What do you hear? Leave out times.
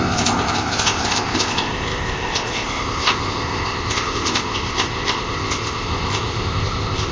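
An engine idling steadily, with scattered sharp clicks and taps over it.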